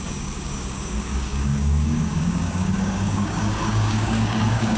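Low, steady engine hum of a vehicle running nearby, growing louder about one and a half seconds in.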